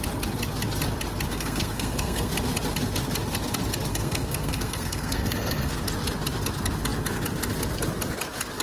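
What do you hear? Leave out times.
Tractor diesel engine running steadily with a fast, even knock, powering a groundnut thresher.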